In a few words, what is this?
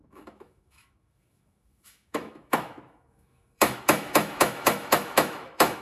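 hammer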